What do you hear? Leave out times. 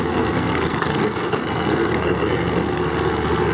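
Supercharged drag-racing Funny Car engine: revving down as a burnout ends.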